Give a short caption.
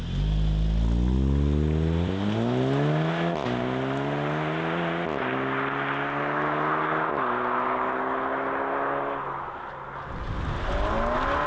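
VW Golf GTI Clubsport's turbocharged four-cylinder engine and exhaust, revved in several quick blips while standing. Later it is heard accelerating hard.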